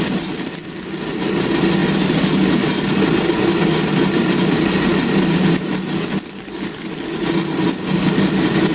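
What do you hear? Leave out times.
JET benchtop milling machine running.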